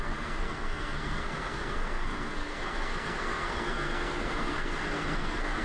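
Steady loud rush of air with a low hum, from a spray paint booth in operation.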